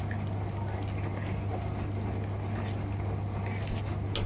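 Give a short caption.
Pot of chicken and vegetable soup simmering, with scattered small pops and drips from the bubbling broth over a steady low hum.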